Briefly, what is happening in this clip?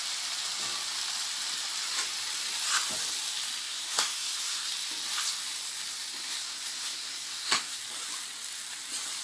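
Poha (beaten rice flakes) being stirred into sizzling fried capsicum, onion and tomato in a frying pan with a steel slotted spoon: a steady frying hiss.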